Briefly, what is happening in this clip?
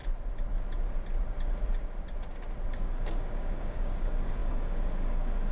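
Steady road and engine noise inside a motorhome's cab while it drives along at speed, with a deep constant rumble underneath.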